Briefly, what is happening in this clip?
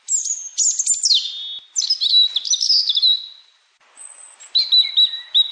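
Birds singing.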